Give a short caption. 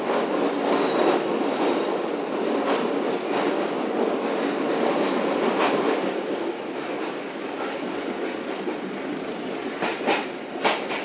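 Passenger train running at speed, heard from inside the carriage: a steady rumble with faint wheel clacks over the rail joints.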